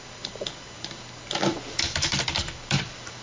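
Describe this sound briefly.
Computer keyboard typing.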